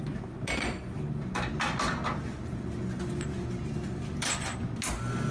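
Ceramic espresso cups clinking and clacking as they are handled on a commercial espresso machine and set on its metal drip tray, a handful of sharp knocks over a low steady hum.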